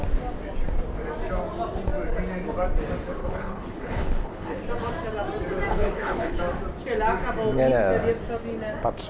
Hala Górniak, ul.Piotrkowska 317 Górna, Łódź, Polska - hall meat/hala mięsna
hall where meat is sold
18 October, ~11:00